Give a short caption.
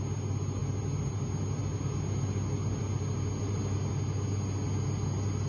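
Turboprop airliner cabin noise: the propellers and engines make a loud, steady drone with a strong low hum.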